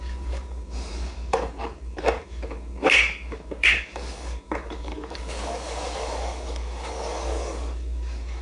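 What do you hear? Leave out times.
Hard plastic panels of a Napolly plastic locker cabinet clicking and knocking as they are handled and snapped into place.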